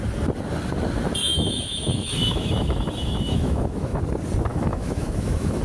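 Wind buffeting the microphone on a moving motorcycle taxi, over a steady rumble of engine, tyres and traffic. About one and a half seconds in, a high, steady shrill tone sounds for roughly two seconds.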